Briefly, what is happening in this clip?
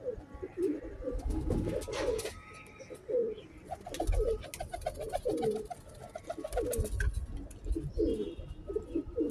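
Domestic pigeons cooing over and over, several birds overlapping, broken by a few short, loud bursts of noise.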